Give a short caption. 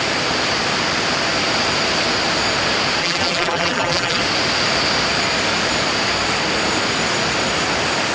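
Steady rushing noise of falling water, even and unbroken, with a high steady hiss on top.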